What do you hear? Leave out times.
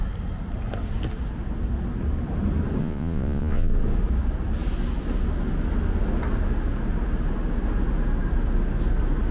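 Passenger van driving.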